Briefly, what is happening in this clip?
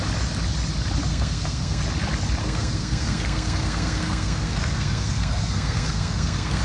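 Small waves lapping against a rocky riverbank over a steady low rumble and an even high hiss, with a few small ticks.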